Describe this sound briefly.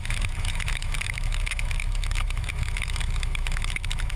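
Harley-Davidson motorcycle's V-twin engine running steadily at cruising speed, with a constant hiss of wind and wet-road spray over it.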